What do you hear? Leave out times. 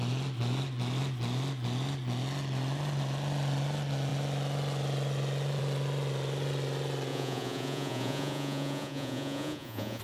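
John Deere 4440's six-cylinder diesel pulling a weight-transfer sled at full throttle under heavy load, with a high whistle over the engine note.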